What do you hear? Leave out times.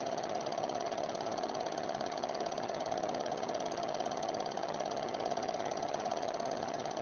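Film projector running steadily, the even mechanical sound of its film transport with no other events.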